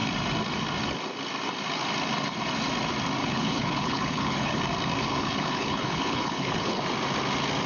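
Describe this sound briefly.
A vintage tractor's engine running steadily as it tows a trailed combine harvester through standing wheat, the combine's threshing machinery working.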